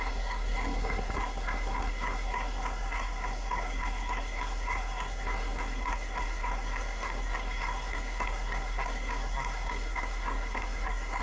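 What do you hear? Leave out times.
Kalok KL343 Octagon IDE hard drive ticking rapidly and evenly as its heads step from track to track during a surface scan for bad sectors, over the steady whine and hum of the running drive.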